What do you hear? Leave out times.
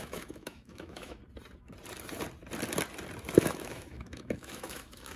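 Plastic carrier bag and snack packets crinkling and rustling as snacks are packed into the bag.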